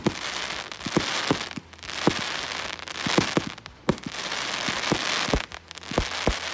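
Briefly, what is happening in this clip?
Hallmark Fireworks Bad Blood 68-shot barrage firing in quick succession: a long run of sharp bangs from shots and bursts.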